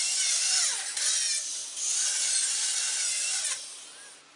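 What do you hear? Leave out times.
Angle grinder with a masonry blade cutting cement board: a loud, gritty cut over the motor's whine.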